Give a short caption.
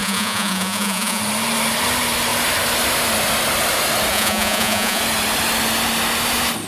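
Turbocharged diesel engine of a John Deere 7820 super stock pulling tractor at full throttle on a pull.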